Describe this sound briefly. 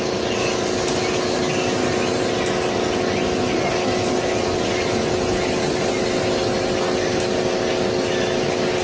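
Steady machine hum of a motor running, holding several even tones without change.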